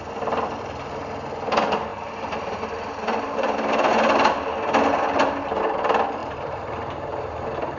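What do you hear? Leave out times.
Milling machine spindle running with an end mill taking a light cleanup cut inside a tube's bore: a steady motor hum under a grinding cut with uneven knocks.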